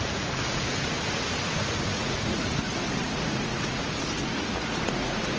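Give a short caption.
Steady hiss of rainwater.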